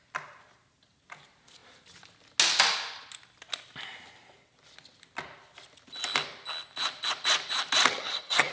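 Small clicks and rustling from hands working on a scooter's wiring: a few scattered clicks and a short rustle about two and a half seconds in, then a fast run of small clicks over the last four seconds.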